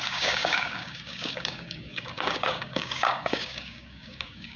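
Wooden spatula scraping crumbled palm sugar out of a plastic bowl into a non-stick pan: soft scrapes and a string of sharp taps, the loudest a little past the middle.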